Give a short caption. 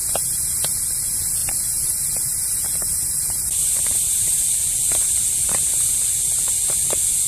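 Moisture and sap boiling out of the cut end of a burning log: a steady, high steam hiss with the odd crackle.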